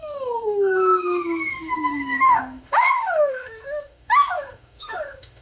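A corgi howling along with a woman who is howling to it: one long howl that falls slowly in pitch, then three short howls that rise and fall.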